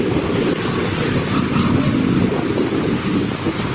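A cab-over 4x4 truck's engine running as it wades into a fast-flowing river, mixed with the steady rush of the river and water surging against the truck.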